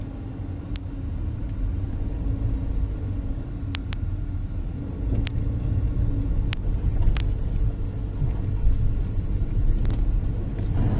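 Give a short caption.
Car driving on a wet road, heard from inside the cabin: a steady low engine and road rumble.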